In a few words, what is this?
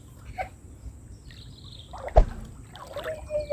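water splashing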